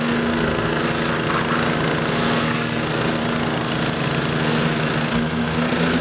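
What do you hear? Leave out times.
Pressure washer running steadily while a rally car is sprayed down: a continuous motor hum with the hiss of the water jet.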